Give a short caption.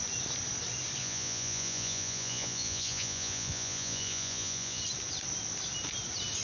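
Outdoor ambience.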